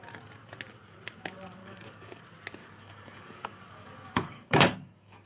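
A paper sachet of Samsung afresh descaler powder and its cardboard box being handled, with small clicks and crinkles throughout and a louder burst of noise about four and a half seconds in.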